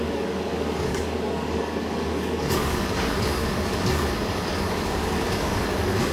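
Polaris Axys 800 two-stroke twin snowmobile engine on its stock exhaust, running steadily to warm up before a dyno pull; it grows a little fuller and louder about two and a half seconds in.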